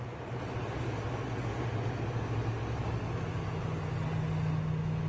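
Elkay water cooler's refrigeration compressor running with a steady electric hum, a higher hum tone joining about halfway through.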